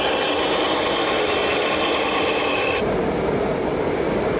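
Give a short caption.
Steady noisy din of RC model trucks running on an indoor fair course.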